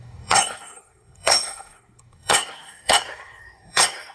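Six sharp metallic clangs, each ringing briefly at a steady high pitch, about a second apart, the last two closer together.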